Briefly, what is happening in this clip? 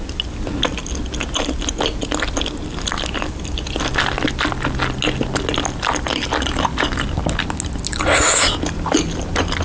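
Close-miked chewing and biting of tteokbokki rice cakes in sauce: quick, irregular mouth clicks and smacks throughout.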